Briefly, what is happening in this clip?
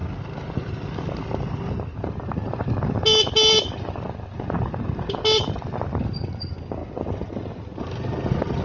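Riding on a motorcycle, with the engine running and wind and road noise steady underneath.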